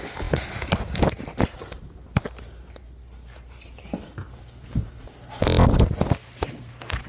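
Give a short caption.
Irregular rustling, scraping and knocking from a phone being carried and handled, brushing against clothing.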